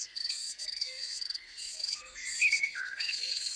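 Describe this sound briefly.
A nature soundscape of many birds chirping and whistling over a steady high insect trill, like crickets.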